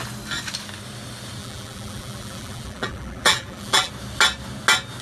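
Hammer striking a freshly cast bronze piece to knock its ceramic shell mold away: a light tap about three seconds in, then five sharp strikes about two a second.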